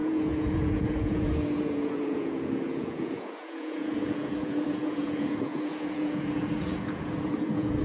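Lime rental electric scooter riding along: a steady electric-motor whine over rumbling wind and road noise. The rumble drops away briefly about three and a half seconds in and swells again near the end.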